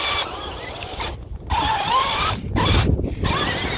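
Hot Wheels RC Terrain Twister's small electric drive motors whining as its twisting treads churn through beach sand. The whine wavers in pitch and cuts out briefly three times.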